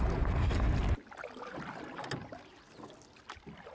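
Wind and sea water rushing loudly over an action camera's microphone, cutting off suddenly about a second in to a much fainter wash of water with scattered small crackles and drips.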